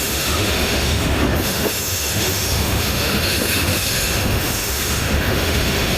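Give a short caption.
Loaded coal hopper cars of a freight train rolling past at close range in a steady rumble, with high-pitched steel wheel squeal that comes and goes.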